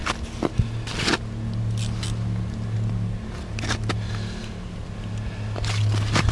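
Boots scuffing and crunching on snow-covered ice as an angler shifts his stance while fighting a fish, with scattered short scrapes and a sharper one about six seconds in, over a steady low hum.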